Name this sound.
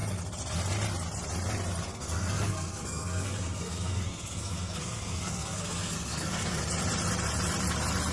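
car engine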